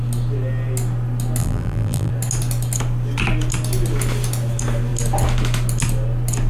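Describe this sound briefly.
Computer keyboard and mouse clicking in irregular, scattered taps.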